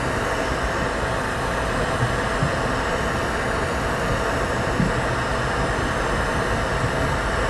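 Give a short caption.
Lampworking bench torch burning a bushy reducing flame with a steady hiss as glass rods are heated in it.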